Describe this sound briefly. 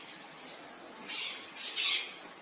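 Black-tufted marmoset calling.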